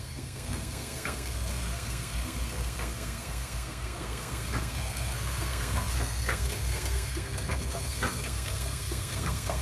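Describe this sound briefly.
Mist sprayer and lotion pump assembly machine running: a steady low hum and constant hiss, with scattered sharp clicks of the mechanism and parts.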